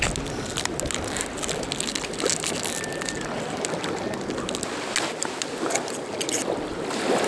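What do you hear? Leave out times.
Small pieces of firewood being handled, broken by hand and set on a small metal fire grill: scattered wooden knocks and clacks over rustling.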